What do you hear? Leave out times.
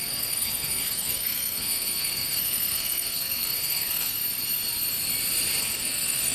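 Train wheels squealing against the rails: a loud, continuous high-pitched squeal made of several held tones, steady in level throughout.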